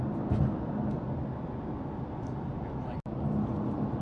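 Steady cabin noise of a Nissan GT-R R35 on the move: a low drone from its twin-turbo V6 with road and tyre noise. The sound cuts out briefly about three seconds in.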